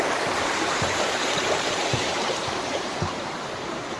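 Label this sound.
stream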